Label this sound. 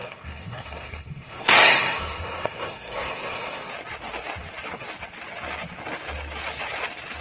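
firecracker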